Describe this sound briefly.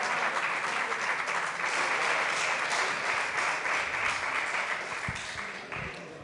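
A parliamentary group of deputies applauding in a large chamber.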